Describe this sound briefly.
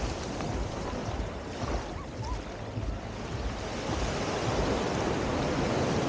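Ocean surf rushing on a beach, with wind buffeting the microphone.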